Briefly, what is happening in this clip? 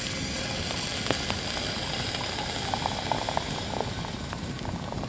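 Food sizzling in a small pan held over an open wood fire.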